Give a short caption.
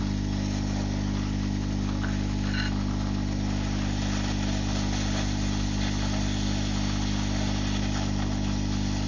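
Hot-air rework gun of an Aoyue 968A+ soldering station blowing steadily: a constant hiss of air over a low motor hum, with a few faint clicks.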